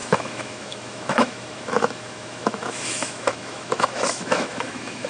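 Plastic blister pack and card of a carded diecast model car being handled: scattered clicks and crinkles, the sharpest about a second in.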